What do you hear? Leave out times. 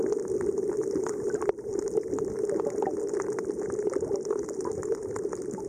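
Muffled underwater noise picked up by a submerged camera over a reef: a steady low wash of water with many small crackling clicks throughout.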